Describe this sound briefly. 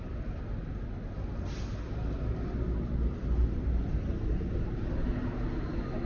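City street traffic.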